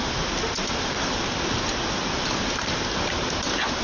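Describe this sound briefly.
Open wood campfire crackling faintly, with scattered sharp pops over a low hiss.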